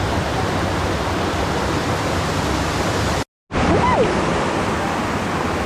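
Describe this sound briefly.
Steady rush of a waterfall cascading over rock into a pool.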